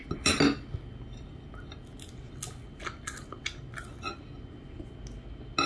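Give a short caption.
Chewing and crunching of crunchy potato snack sticks under melted cheese, with a fork clicking against a ceramic plate; scattered sharp clicks.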